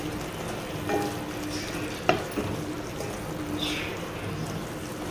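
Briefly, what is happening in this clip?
Mushroom curry sizzling in a stainless steel pot while a wooden spatula stirs and scrapes through it, with several sharp knocks of the spatula against the pot.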